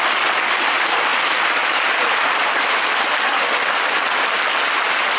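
Spectators applauding steadily as a stream of mountain-bike riders passes.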